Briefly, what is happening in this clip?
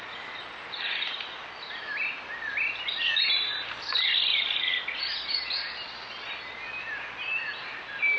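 Garden birdsong: small birds singing and chirping continuously in quick, varied phrases, over a faint steady low hum.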